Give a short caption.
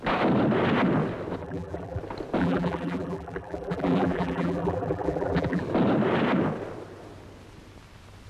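Sustained gunfight: volleys of rifle and pistol shots, many overlapping, each trailing off in a long echo.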